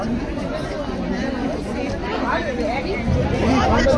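Crowd chatter: several women's and men's voices talking over one another, none clear, growing louder near the end.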